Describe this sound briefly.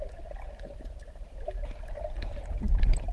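Underwater sound picked up by a submerged camera during snorkeling.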